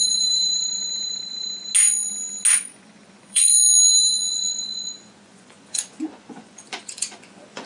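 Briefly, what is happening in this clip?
A pair of Turkish-style finger cymbals (zills), her Turkish Delights, with a deep dome and curved rim, struck together by hand.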